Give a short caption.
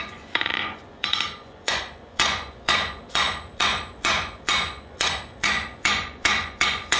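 Hand hammer striking the hot steel of a pickaxe blade on an anvil, drawing out the tapered point.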